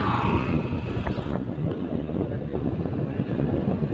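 Motorcycle riding along a road, its engine running under heavy wind buffeting on the microphone, heard as a loud, dense, choppy rumble.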